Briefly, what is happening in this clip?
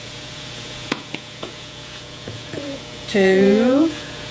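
Ground sausage sizzling steadily in a skillet, with scattered light clinks of a metal measuring cup scooping flour from a glass jar.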